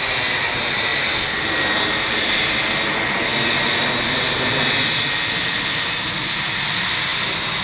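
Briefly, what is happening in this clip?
Dassault Mirage F1's single SNECMA Atar turbojet running as the fighter taxis past, a whine falling slightly in pitch over a deep rumble.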